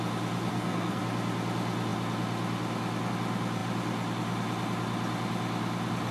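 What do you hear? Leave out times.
1981 International F1954 grain truck's diesel engine running steadily while the hydraulic hoist tips up the steel grain box.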